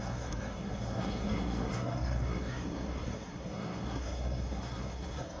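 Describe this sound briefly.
A motor vehicle engine running steadily as a low hum.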